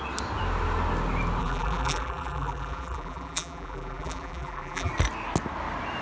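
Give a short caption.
Scattered sharp metallic clicks and clinks of a spanner and tools at the valve adjuster of a pitbike engine's cylinder head, over a rustling handling noise.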